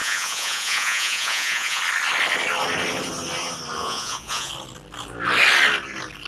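Motorcycle burnout: the rear tyre spins and screeches on the pavement while the engine revs up and down, with a loud surge about five and a half seconds in.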